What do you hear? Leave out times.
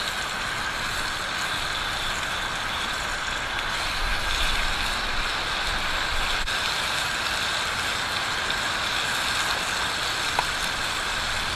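Meat frying in a small cast iron skillet over campfire embers.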